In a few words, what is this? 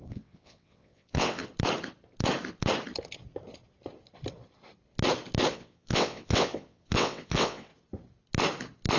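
revolver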